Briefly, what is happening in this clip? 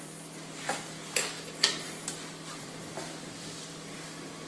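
Kitchen scissors snipping the overhanging leek leaves around a terrine dish: a handful of faint, short snips spread out, with quiet pauses between them.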